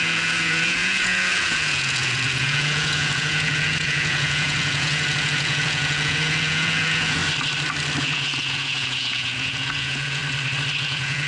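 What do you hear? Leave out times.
Snowmobile engine running under throttle, its pitch rising and falling as the rider speeds up and eases off.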